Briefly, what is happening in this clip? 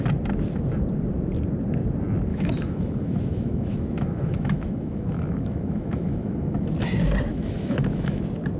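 Low wind rumble on the microphone over the kayak, with scattered knocks and clicks of fishing rod and gear being handled against the plastic hull.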